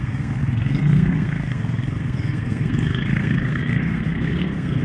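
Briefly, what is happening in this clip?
Distant racing motorcycles: a low, steady engine drone with faint revs rising and falling.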